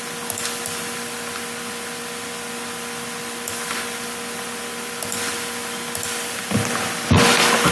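Steady electrical hum from the computer with scattered faint computer mouse clicks, then a cluster of louder knocks and clicks near the end as the keyboard and mouse are worked to save the file.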